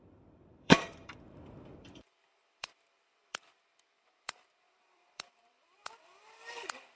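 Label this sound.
air rifle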